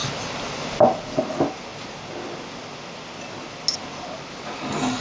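A white ceramic bowl set down on a wooden table about a second in: one sharp knock, then two lighter knocks. A faint click of cutlery follows later.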